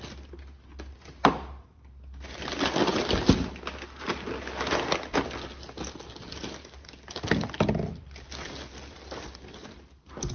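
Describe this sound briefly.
Plastic packaging and a reusable plastic shopping bag crinkling and rustling as groceries are unpacked, with frequent sharp crackles and the odd thud as packets are set down on the benchtop.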